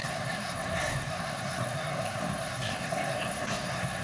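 Steady background hiss with a constant faint hum, broken by one sharp click near the end.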